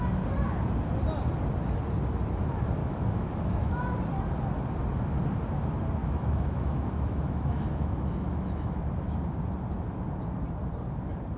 standing on a high exposure to the river Neris. city's drone